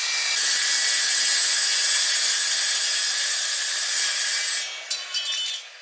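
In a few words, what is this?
circular saw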